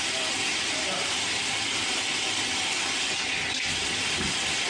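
A steady, even hiss with one light click about three and a half seconds in.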